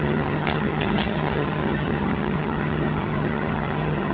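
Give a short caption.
Long-reach excavator's diesel engine running steadily, with sharp metallic knocks now and then, in a few clusters.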